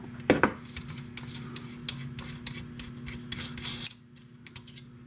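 Small metal camera parts being worked loose with a spanner wrench: clicks and scraping of a screwed retaining ring coming off the top plate of a Pentax K1000 film SLR. A couple of sharp clicks about half a second in, a busy run of small clicks and rubs, then quieter handling after about four seconds.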